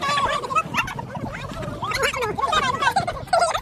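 Several people laughing and calling out at once, their voices overlapping without a break.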